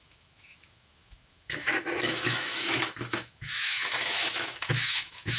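Close-up handling noise from a hot-glue crafting job on a ribbon-wrapped plastic headband: about one and a half seconds in, a run of small clicks and knocks, then longer rustling scrapes as the ribbon end is glued and pressed down.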